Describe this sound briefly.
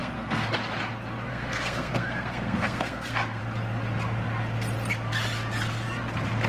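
Tracked demolition excavator's diesel engine running steadily under hydraulic load while its grab tears into a prefab building.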